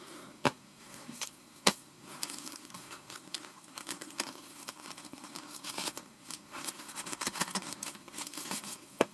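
Crinkling and rustling of plastic packaging being handled, with sharp taps, the loudest about one and a half seconds in, as card drink coasters are laid down.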